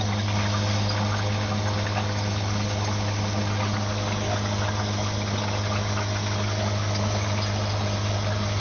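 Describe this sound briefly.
Recirculating deep-water-culture hydroponic system running: the water pump gives a steady low electric hum over a continuous hiss of water moving through the buckets.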